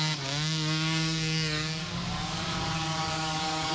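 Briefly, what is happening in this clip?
Dirt bike engine running hard on a trail ride, its pitch rising and falling steadily with the throttle.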